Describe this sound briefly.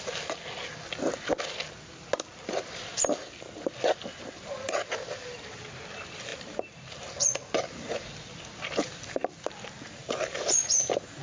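A metal spatula scrapes and knocks irregularly against a metal pan while stirring a thick, stiff adhirasam dough.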